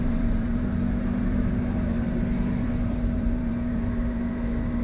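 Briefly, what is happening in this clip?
Steady background hum with a constant low tone over an even hiss, unchanging throughout, with no distinct knocks or clicks.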